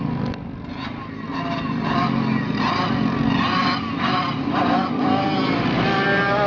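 Several race car engines running laps on a dirt oval, their pitch rising and falling with throttle, growing louder in the last few seconds as the cars come down the straight.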